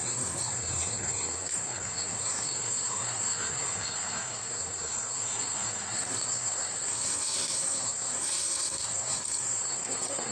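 Insects singing: a steady, high-pitched chirring trill, with a few faint rustles and small taps about two-thirds of the way through.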